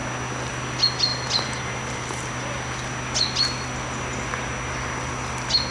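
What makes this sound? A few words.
bird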